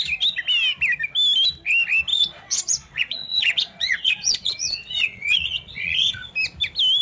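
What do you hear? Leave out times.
Oriental magpie-robin singing vigorously: a fast, almost unbroken stream of varied short whistles and chirps.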